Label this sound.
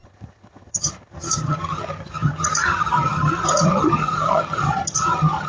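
computer mouse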